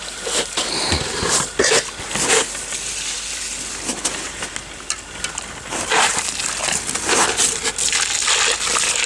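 Boiling water poured from a saucepan over a wooden birdhouse to scald it, splashing and dribbling onto the wood and snow in uneven bursts.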